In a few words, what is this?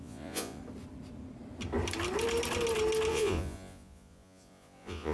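sewing machine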